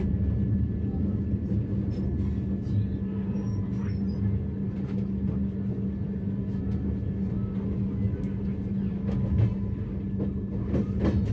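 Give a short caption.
Duronto Express passenger train running at speed, heard from inside the coach: a steady low rumble with a constant hum and a few sharp knocks.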